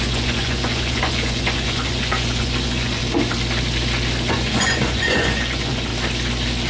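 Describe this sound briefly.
Chicken leg quarters frying in hot oil, crisping on the outside: a steady sizzle with scattered sharp pops.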